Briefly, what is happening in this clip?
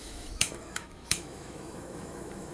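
Handheld kitchen blowtorch being lit.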